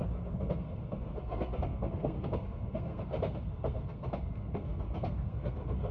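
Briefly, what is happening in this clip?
ICF passenger coach running along the track: a steady rumble with the wheels clattering over rail joints in a dense run of clicks.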